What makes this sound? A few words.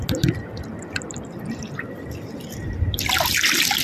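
water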